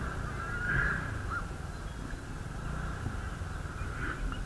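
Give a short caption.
Two-wheeler engine running at low speed in city traffic.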